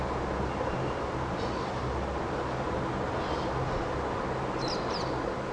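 Steady low background noise with a few faint, short, high bird chirps scattered through, the last pair about five seconds in.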